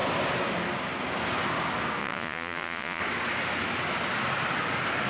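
Intercity coach bus driving past on a highway amid other traffic: a steady rush of tyre and engine noise.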